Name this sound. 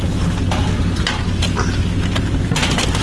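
hum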